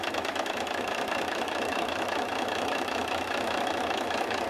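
International DT466 inline-six diesel engine idling with one injector line cracked open to bleed air from the fuel system, running with a fast, even knocking firing beat that stumbles as that cylinder loses fuel.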